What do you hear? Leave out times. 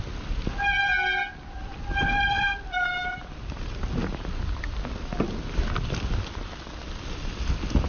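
Nukeproof Mega mountain bike descending a wet, leaf-covered dirt trail.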